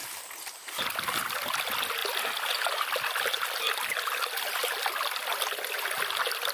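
Shallow creek water running and babbling over a gravel riffle, a steady rush with fine trickling, which gets louder about half a second in.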